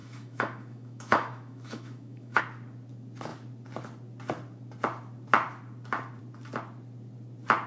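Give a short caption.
Kitchen knife chopping onion on a wooden cutting board while dicing: irregular sharp knocks of the blade on the board, with a couple of short pauses.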